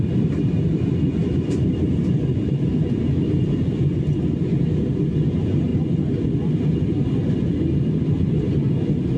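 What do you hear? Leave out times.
Steady cabin noise of a jet airliner in flight: a constant low rush of engines and airflow heard from inside the cabin.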